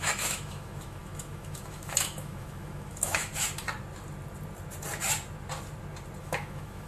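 Kitchen knife slicing through lemons on a plastic chopping board: short crisp bursts of cutting, with the blade knocking the board, in about six separate clusters.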